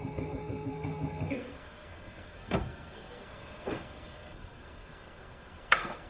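Bambu Lab X1 Carbon 3D printer's motors whirring in a fast, stuttering pattern as it prints, stopping about one and a half seconds in. After a couple of light clicks, there is a burst of clattering and rattling near the end as the build plate is pulled out and handled.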